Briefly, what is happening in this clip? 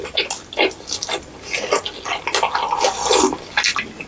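Wet chewing and lip-smacking of two people eating tteokbokki and fried foods in thick sauce, a steady irregular run of sticky mouth clicks and smacks.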